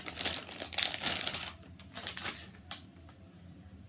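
Thin plastic packaging bag crinkling and rustling as a squishy toy is handled and pulled out of it, busiest for the first two seconds or so, then dying down.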